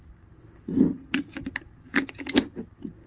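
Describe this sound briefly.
AA batteries and the plastic battery compartment of an LED lamp base being handled: irregular clicks, scrapes and short rattles.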